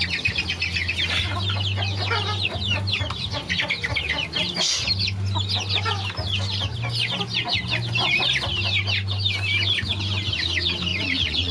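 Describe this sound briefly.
A flock of young chickens peeping and cheeping continuously, many short high calls overlapping, while they feed. A low hum runs underneath.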